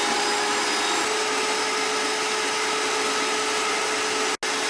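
Small shop vac running steadily with a steady whine, drawing air out of a rotomolded catamaran hull through a hatch stuffed with a towel. The motor has just spun up, its whine climbing slightly at the start before levelling off; the sound drops out for an instant past the middle.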